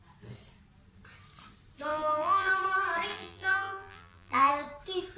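A boy singing into a microphone, starting about one and a half seconds in: two long phrases of held notes that slide in pitch, the second falling away near the end.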